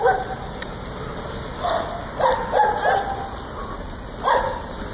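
A dog barking in short, separate barks: one at the start, a quick run of three about two and a half seconds in, and one more near the end.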